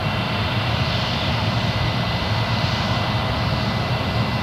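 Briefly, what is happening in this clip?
Jet airliner engines, here a Singapore Airlines Airbus A350-941 moving along the runway.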